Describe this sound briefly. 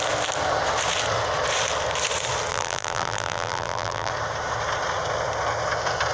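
John Deere tractor running under load while pulling a soil-preparation implement through the ground, a steady mechanical noise with a faint whine that fades gradually as the tractor moves away.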